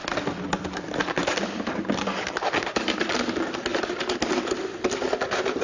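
Thin plastic water bottle crackling and crinkling in rapid, irregular clicks as a knife saws through its wall.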